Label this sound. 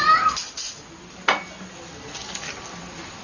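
bonsai wire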